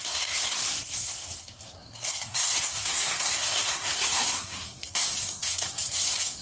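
Plastic packaging crinkling and rustling in irregular bursts as a package is torn open and its plastic-wrapped contents are handled; it eases off near the end.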